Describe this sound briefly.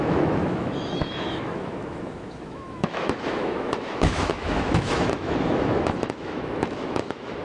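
Fireworks going off.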